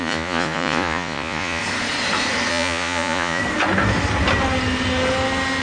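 Volvo EC210BL excavator's diesel engine running with a steady hydraulic whine as the boom swings and the bucket goes down into clay. A few sharp knocks and scrapes from the bucket come around half a second in and again about three and a half seconds in, when the engine note grows louder and deeper as the bucket digs.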